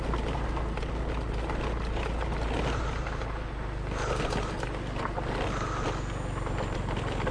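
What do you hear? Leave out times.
Small motorcycle engine running steadily while riding a rough forest dirt track, with a constant low rumble and frequent short knocks and rattles as the bike goes over bumps.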